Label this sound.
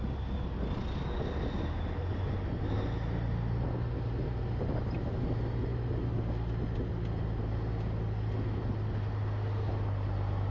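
truck engine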